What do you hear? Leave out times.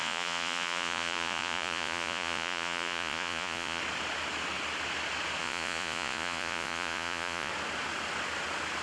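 North American SNJ-5 Texan's nine-cylinder Pratt & Whitney R-1340 radial engine and propeller droning as the plane manoeuvres.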